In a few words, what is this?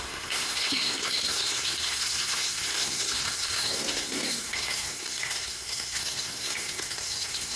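frying food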